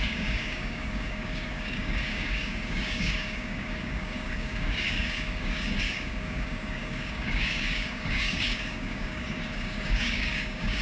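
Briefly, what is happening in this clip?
Freight train of bogie tank wagons rolling past steadily.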